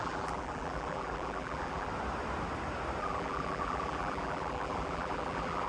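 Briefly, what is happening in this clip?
Steady roar of an indoor water park: water pouring and spraying from a splash play structure, mixed with a hubbub of voices echoing in the hall.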